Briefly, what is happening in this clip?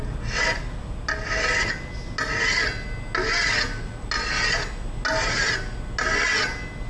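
Hand file scraping the edge of an aluminum disc to deburr it.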